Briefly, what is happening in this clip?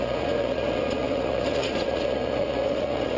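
International tractor engine running steadily under load, driving a rear-mounted PTO rotary tiller that churns through the soil.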